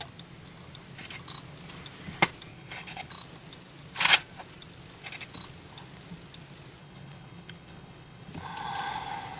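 Clicks and knocks of a camera being handled, with a sharp knock about two and a half seconds in and a louder knock about four seconds in, over a low steady hum. A brief higher tone comes in near the end.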